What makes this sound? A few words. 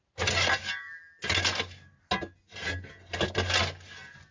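knocks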